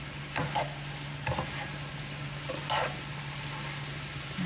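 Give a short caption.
Noodles sizzling in a hot non-stick wok as they are stir-fried with metal tongs and a spatula.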